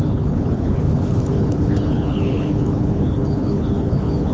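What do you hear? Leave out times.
Steady outdoor ambience at the water's edge.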